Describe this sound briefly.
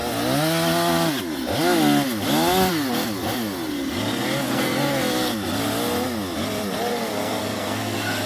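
Two-stroke chainsaw cutting into a western red cedar log, its engine revving up and dropping back over and over as it makes short carving cuts.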